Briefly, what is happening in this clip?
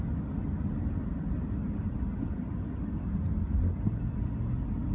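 Steady low road and engine rumble heard from inside a car's cabin while driving through a road tunnel.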